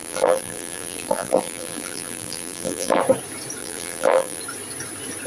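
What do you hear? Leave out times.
Kitchen knife cutting broccoli into florets on a plastic cutting board: about a dozen separate, irregularly spaced chops of the blade striking the board.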